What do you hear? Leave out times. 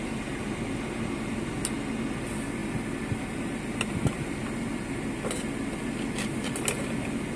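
Car air-conditioning blower running with the engine idling: a steady hum heard inside the cabin, with a few light clicks and taps scattered through it.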